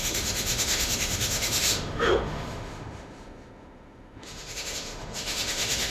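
Coarse 60-grit sandpaper rubbed quickly back and forth over a dried wooden arrow shaft, smoothing down the spots where knots were cut off. The strokes stop for about two seconds in the middle, then start again.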